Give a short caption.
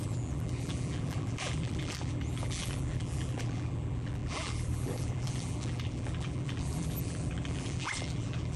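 Stainless steel rigging hardware on sidemount tank webbing, bolt snaps and rings, clinking and clicking as it is handled.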